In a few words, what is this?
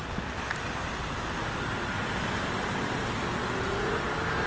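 light aircraft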